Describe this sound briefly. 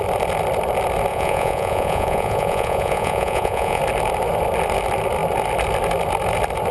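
Wind rushing over the microphone of a camera on a road bicycle riding at about 20 to 25 mph.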